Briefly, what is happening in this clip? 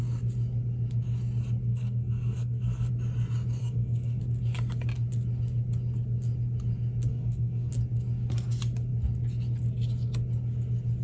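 Pencil scratching on paper in short, uneven strokes while tracing around stencil templates, over a steady low hum.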